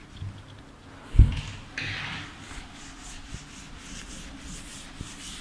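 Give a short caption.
Board duster rubbing chalk off a blackboard in quick repeated back-and-forth strokes, the board being wiped clean. Two dull thumps come before the wiping starts.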